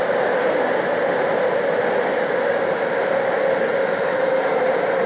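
Taipei Metro C381 metro train running at speed through a tunnel, heard on board: a steady rumble with a constant hum near one middle pitch.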